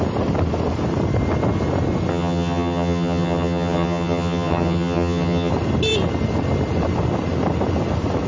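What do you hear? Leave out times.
Motorcycle ridden at road speed: a steady rush of wind on the microphone over engine and tyre noise.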